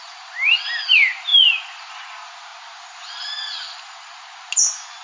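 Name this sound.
saltator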